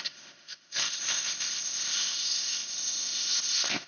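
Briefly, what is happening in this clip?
Plastic shrink wrap being torn and peeled off an iPad Mini 4 box: a few small crinkles.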